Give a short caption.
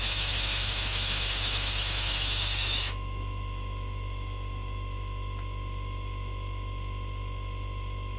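Compressed air hissing steadily out of the compressor tank.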